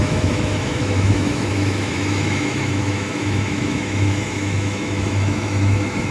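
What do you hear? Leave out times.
Rice combine harvester's diesel engine and threshing machinery running steadily as it cuts rice in a soft, muddy paddy: a continuous low drone that throbs unevenly, with a steady whirring hum over it.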